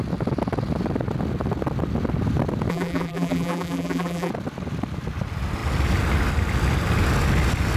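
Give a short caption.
Steady road and wind noise of a car driving.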